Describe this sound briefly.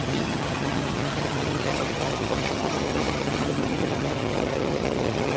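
Diesel-hauled freight train passing close by.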